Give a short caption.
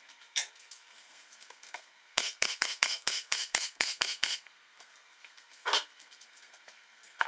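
Staple gun firing staples through upholstery fabric into a plywood chair shell: a few single shots.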